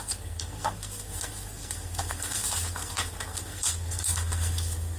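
Wooden colour pencils clicking against each other and rattling in their cardboard box as one is sorted out and picked, a few sharp clicks with the loudest about three and a half seconds in. A steady low hum sits underneath.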